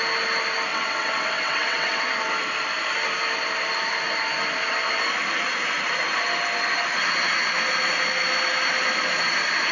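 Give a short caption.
80 mm water-jet thruster running: its motor gives a steady high whine over the loud rush and splash of the water jet churning out of the nozzle.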